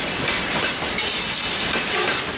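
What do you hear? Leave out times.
Freight train wagons rolling past, their wheels clicking in a steady, dense run over the rail joints.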